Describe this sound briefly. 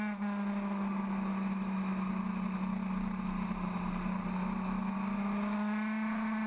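Sport bike's inline-four engine running at steady high revs on the move, its pitch rising and dipping gently as the throttle is rolled on and off through corners, with wind rush over the bike-mounted mic.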